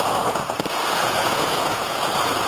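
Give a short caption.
Skis sliding and scraping over snow on a downhill run, mixed with wind rushing over the microphone.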